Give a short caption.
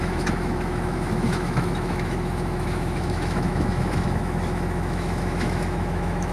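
Fishing boat's inboard engine running steadily, with scattered knocks and clicks as the gillnet is paid out over the side.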